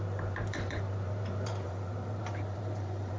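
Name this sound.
kitchen utensils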